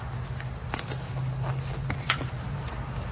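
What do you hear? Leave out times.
Tube of refrigerated cinnamon-roll dough being opened and handled.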